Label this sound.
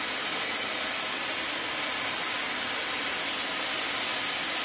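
fountain firework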